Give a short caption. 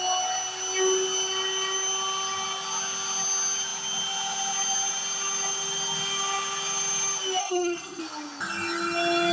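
CNC router spindle whining steadily as it routes grooves into a laminated MDF cabinet panel.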